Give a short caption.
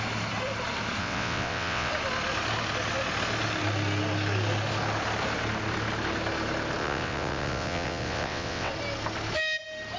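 Miniature railway locomotive running past at close range, a steady low drone that swells as it draws level.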